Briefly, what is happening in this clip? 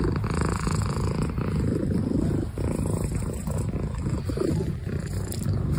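Domestic cat purring low and steady while its head and chin are stroked, a contented purr.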